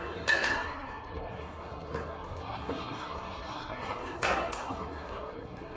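Two sharp cracks about four seconds apart, each with a short metallic ring: an aluminium baseball bat striking pitched balls in a batting cage.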